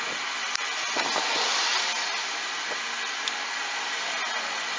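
Steady background hiss with a few sharp metallic clicks, one about half a second in, from side end cutters being worked on a short brass pin.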